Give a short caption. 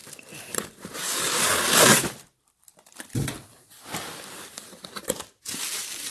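A thin plastic bag crinkling and rustling as it is handled and pulled off a frying pan.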